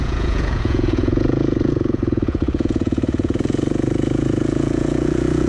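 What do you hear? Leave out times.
Dirt bike engine running hard while being ridden along a dirt trail.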